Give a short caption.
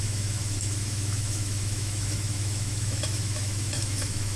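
A steady low hum runs under everything. Over it come a few faint, sharp clicks and smacks of someone chewing and eating by hand.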